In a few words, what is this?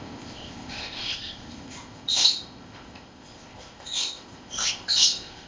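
cockatiel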